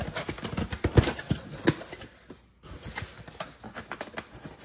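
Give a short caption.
A cardboard shipping box being opened and handled by hand: flaps folding back and cardboard rustling and scraping, with the smaller boxes inside knocking and sliding as they are pulled out, in irregular clicks and taps.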